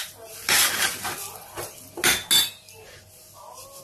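A metal spoon clinking and scraping against a stainless steel bowl while mashed cooked soybeans are stirred. There are several short, sharp knocks; the loudest two come close together a little after two seconds in.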